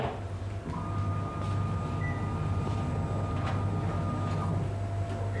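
Espresso Book Machine's motors and mechanism running as it transfers the glue-bound book block down to the trimming section: a steady hum with a thin whine from about half a second in until about four and a half seconds in, and a few light mechanical clicks.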